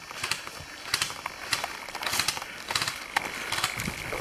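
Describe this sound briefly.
Airsoft guns firing single shots.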